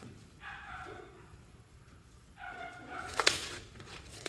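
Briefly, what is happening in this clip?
Fluffy shaving-foam slime being squished and stretched by hand: soft squelching with crackles and popping clicks.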